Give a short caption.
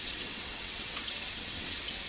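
Kitchen faucet running steadily, the stream falling through hair onto a stainless-steel sink as the hair is rinsed by hand, with a few small splashes now and then.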